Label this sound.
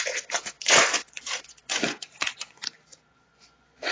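card pack wrapper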